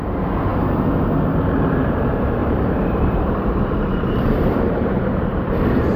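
Steady low rumble of bus engines and traffic, with no clear single event.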